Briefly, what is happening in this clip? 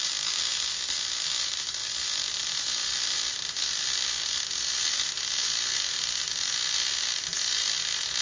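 MIG welding arc running a fillet weld with a steady crackling hiss.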